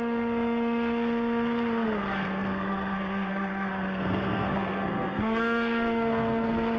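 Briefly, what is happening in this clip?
Wild Hawk RC plane's motor and propeller running under power, recorded by a camera on the plane's nose: a loud, steady droning tone.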